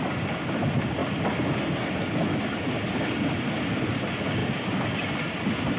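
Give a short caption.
Wheels of a Pakistan Railways passenger coach running at speed, heard from the coach itself.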